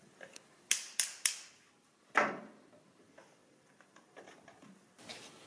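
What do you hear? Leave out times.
Handling and setting up puppet-theatre gear: three quick clicks.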